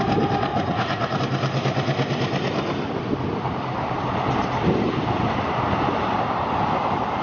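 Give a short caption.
Diesel-hauled passenger train passing close by: an ALCo diesel locomotive with its coaches.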